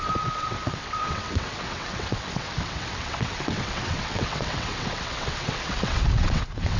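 Steady rain falling, with individual drops ticking sharply close by. A high, steady beep repeats for the first second and a half, then stops. Wind buffets the microphone with a low rumble near the end.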